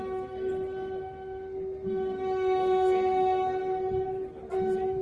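A locomotive horn sounding one long steady single-tone blast, broken off briefly near the end and sounded again for a moment.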